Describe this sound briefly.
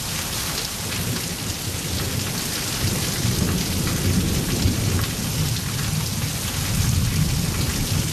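Steady heavy rain with rolling thunder.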